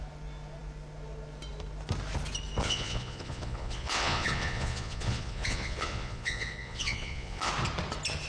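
Badminton doubles rally: sharp cracks of rackets hitting the shuttlecock in quick succession, starting about one and a half seconds in, with short squeaks of shoes on the court floor between the hits.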